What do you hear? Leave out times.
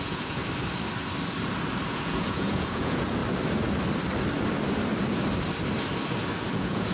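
Vehicle road noise at speed: engines running steadily under a rush of wind and tyre noise, swelling and easing in level.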